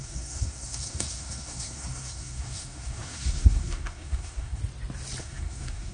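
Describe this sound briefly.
Mostly faint.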